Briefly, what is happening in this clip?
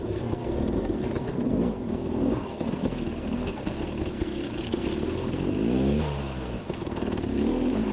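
Enduro dirt bike engine heard on board, its revs rising and falling as it is ridden.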